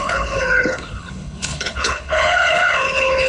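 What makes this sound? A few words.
rooster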